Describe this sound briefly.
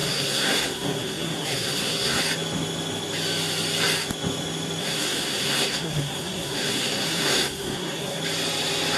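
Mazak CNC lathe spindle speeding up with a rising whine that settles into a steady high tone.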